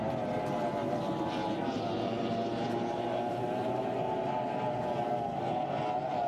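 Formula 1 tunnel-hull race boats' outboard engines running flat out at high revs, their pitch wavering and dipping slightly near the end.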